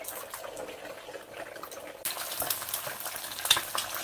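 Egg frying in very hot olive oil: a sizzle that swells into loud crackling and spitting about two seconds in.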